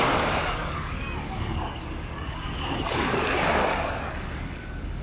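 Small waves washing onto a sandy beach, the surf swelling twice, about three seconds apart.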